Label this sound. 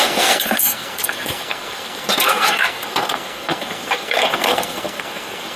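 clinks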